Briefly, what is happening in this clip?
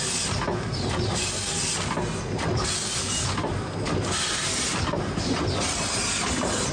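Automatic premade pouch packing machine running.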